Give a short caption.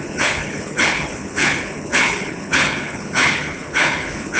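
Kapalbhati breathing.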